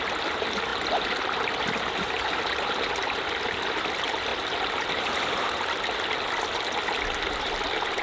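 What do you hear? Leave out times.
Small rocky woodland creek trickling and babbling steadily over stones.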